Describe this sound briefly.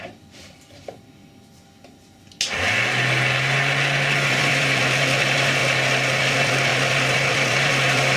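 Homemade powered sharpening machine: a few knocks and clicks as a 220-grit abrasive disc is fitted.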